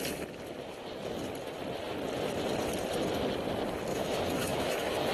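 Mountain bike rolling along a dirt singletrack: a steady rumble of tyres on dirt with wind on the camera microphone, getting louder about one and a half seconds in.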